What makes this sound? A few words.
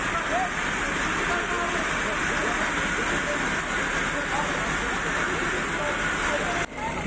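voices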